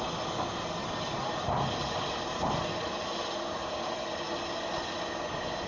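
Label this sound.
steam locomotive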